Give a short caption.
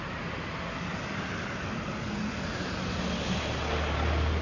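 Street traffic noise.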